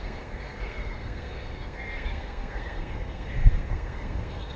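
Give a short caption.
Outdoor ambience of a low wind rumble with scattered bird calls.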